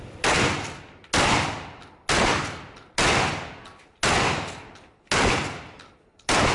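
Shotgun fired seven times in quick succession, about one shot a second, each blast trailing off in a fading echo.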